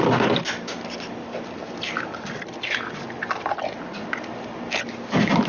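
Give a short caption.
Water pouring into a stainless steel bowl, and a wire whisk beating okonomiyaki batter against the bowl in spells, with clinks and a steady low hum.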